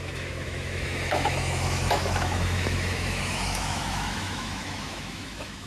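A car passing on a wet road, its tyre hiss swelling and then fading away, over a steady low engine hum that stops partway through. Two sharp clicks come a little under a second apart near the middle.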